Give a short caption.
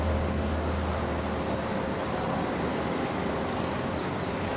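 Steady town traffic noise, with the engines of passing motor vehicles running.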